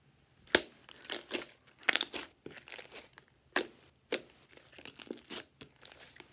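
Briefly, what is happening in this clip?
Thick green slime being squeezed, poked and stretched by hand: irregular sticky pops and crackles.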